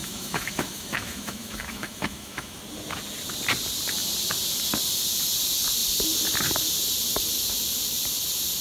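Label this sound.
footsteps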